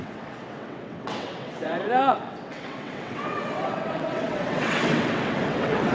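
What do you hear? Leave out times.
Live ice hockey heard from the stands: scattered shouts and voices from spectators over sharp knocks of sticks and puck and thuds against the boards.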